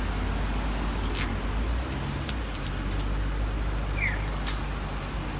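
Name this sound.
car engine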